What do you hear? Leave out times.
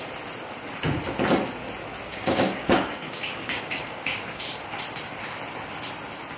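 Rain falling on pavement, roofs and puddles.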